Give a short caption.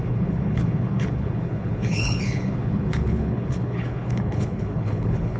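Heavier-weight paper being folded and creased by hand.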